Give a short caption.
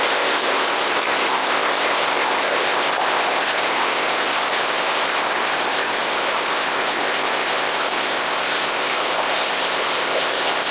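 Rain ambience track: steady rain falling on a surface, an even hiss with faint scattered drop ticks.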